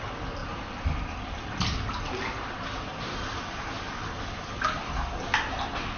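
Water splashing in a fish tank as large fish feed on chicken: a steady watery background with several short, sharp splashes.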